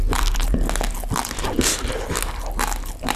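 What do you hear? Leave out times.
Dry, uncooked basmati rice grains crunched and chewed right at the microphone: a dense, unbroken run of sharp little cracks.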